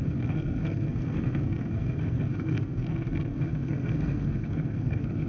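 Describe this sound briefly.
Jet airliner cabin noise during the climb after takeoff: the engines and rushing air make a steady, loud, low rumble with a faint high hum above it, heard from inside the cabin.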